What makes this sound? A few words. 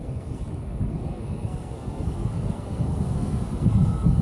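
wind noise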